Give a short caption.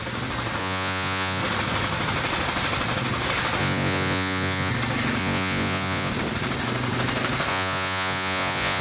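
Single-cylinder Supermono race bike engine running loud and fast-pulsing on a warm-up, its pitch rising and falling with the throttle.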